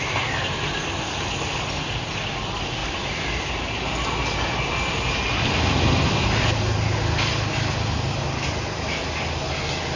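Road traffic running steadily, with a vehicle's engine hum growing louder about five and a half seconds in.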